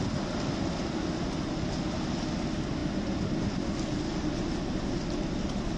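Steady low rumble of the ferry Abel Matutes under way, with a constant rush of wind on the microphone over it.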